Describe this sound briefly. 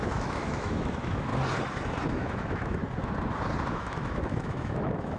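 Wind rushing over a bicycle-mounted camera's microphone as the bike rides along a city road, mixed with the steady noise of car traffic passing on the road alongside.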